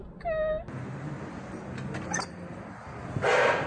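A woman's short, high, drawn-out vocal sound near the start, then the room noise of a restaurant with a few light clicks and a brief loud rush of noise about three and a half seconds in.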